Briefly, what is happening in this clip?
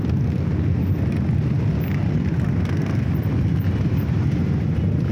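Many dirt-bike engines running at once, making a loud, steady din from a large pack of trail bikes.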